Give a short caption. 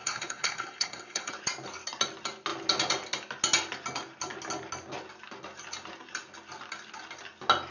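Wire whisk beating a runny batter of yogurt, sugar and oil in a metal pot: rapid, continuous scraping and clicking of the wires against the pot.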